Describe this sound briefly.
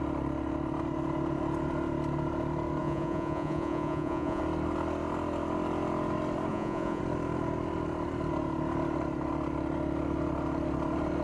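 Single-cylinder four-stroke Yamaha dual-sport motorcycle engine running under way on a dirt trail.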